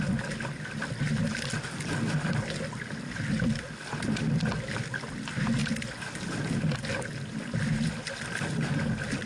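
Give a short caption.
Double scull being rowed at a steady stroke.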